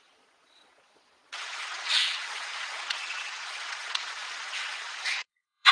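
Steady, loud hiss that switches on abruptly about a second in and cuts off about four seconds later into dead silence, with a few faint clicks in it. It is amplified recorder noise edited in as a possible EVP (ghost voice) response.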